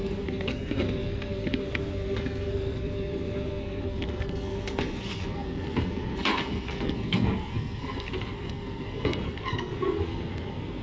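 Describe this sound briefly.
JCB 3DX backhoe loader's diesel engine running steadily under load as the backhoe digs, with a steady whine throughout. Several knocks and clanks from the bucket working the earth.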